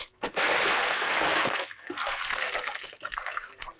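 A man plunging his head into a bucket of water: a loud splash and slosh lasting about a second and a half, followed by quieter splashing and dripping as he comes up.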